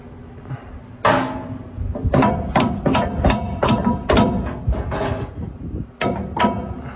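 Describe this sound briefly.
Steel parts being knocked and clinked with hand tools while a cut bearing race is worked off a combine's rotor sheave shaft. A few scattered sharp taps come first.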